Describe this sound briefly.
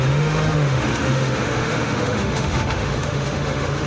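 Old truck's engine heard from inside the cab, running steadily as it drives a rough dirt track. Its note rises and falls several times, over a constant wash of road and cab noise.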